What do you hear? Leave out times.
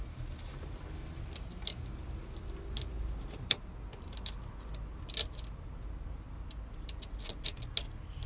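Scattered small metallic clicks and taps as the parts of a Sargent mortise lock body are probed with a screwdriver and handled, over a steady low rumble.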